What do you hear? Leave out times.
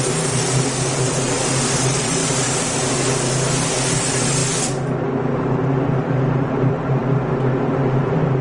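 Air spray gun hissing steadily as clear coat is sprayed onto a car's door and fender.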